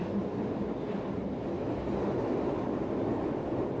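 Osaka Metro 30000 series subway train with Mitsubishi IGBT-VVVF drive running through a tunnel, a steady rumble of wheels and running gear on the rails.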